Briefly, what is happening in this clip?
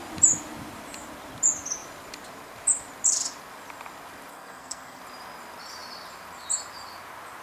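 Small garden songbirds chirping and calling: many short, high notes scattered irregularly, a few sharper and louder ones standing out, over a faint steady background hum.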